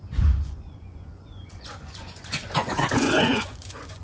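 A dog vocalizing: a rough, pitched sound of about a second near the end, with a short low thump about half a second in.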